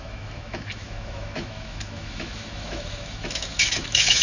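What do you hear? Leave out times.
ACA Boxr home espresso machine running on test after a control-board repair.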